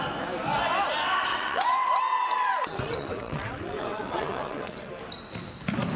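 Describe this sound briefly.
Indoor basketball game: a ball bouncing on a hardwood gym floor amid indistinct voices of players and onlookers, all echoing in the large hall.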